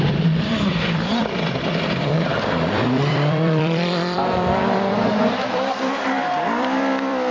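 Rally car engines revving hard at full throttle, the pitch rising and falling through gear changes. About three seconds in, a long climbing rev as a car accelerates, and another climb near the end.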